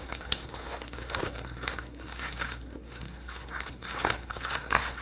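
Stiff diamond-painting canvas with its plastic cover film crinkling and crackling as it is rolled backwards to flatten it, in irregular crackles that get busier near the end.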